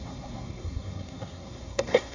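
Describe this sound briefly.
Stir-fried eels with kroeung sizzling steadily in the pan as the dish is finished.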